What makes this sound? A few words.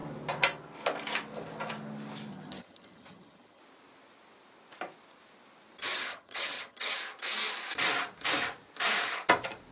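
cordless drill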